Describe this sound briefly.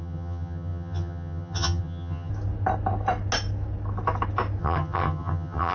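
A steel spoon clinking against a drinking glass full of ice cubes in scattered light clinks as a drink is poured slowly over the back of the spoon, over a steady low hum.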